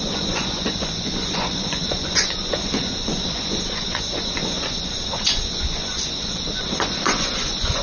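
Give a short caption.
Steady high-pitched chirring of crickets, with a few sharp clicks and smacks from eating rice by hand.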